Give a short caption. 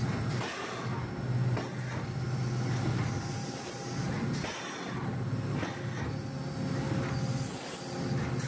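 Loud, steady din of plastics-processing machinery running on a factory floor, with a low hum and scattered faint clicks.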